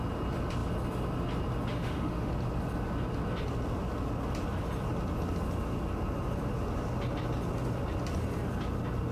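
Cabin noise inside a battery-electric low-floor city bus cruising at highway speed, about 72 km/h: steady low road and tyre rumble with a few brief rattles and clicks.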